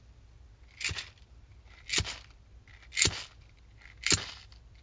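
Marching footsteps: four slow, even crunching steps, about one a second.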